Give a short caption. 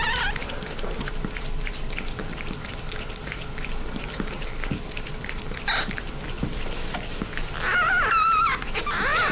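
Newborn kittens mewing.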